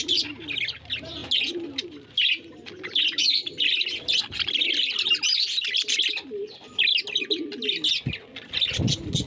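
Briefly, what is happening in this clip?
A flock of budgerigars chattering and warbling, a dense, unbroken stream of quick high chirps with softer lower calls beneath.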